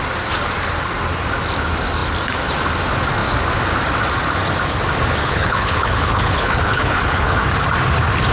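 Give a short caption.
A regional train approaching along the line, its low rumble growing steadily louder. Faint high chirping runs above it.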